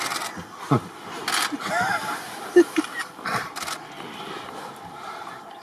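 African wild dogs giving a few short, high twittering calls around the middle, amid brief bursts of rustling noise.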